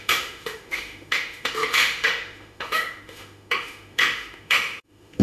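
Metal spoon scraping and knocking inside a glass blender jug to get the last of a blended marinade out, a quick run of clinks about two a second. A duller, lower thump comes near the end.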